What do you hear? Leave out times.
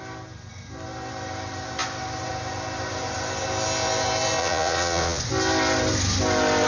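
CSX freight locomotive's multi-chime air horn sounding a grade-crossing signal: long, long, short, long, over the diesel engines' low rumble. It grows steadily louder as the train approaches and passes close by.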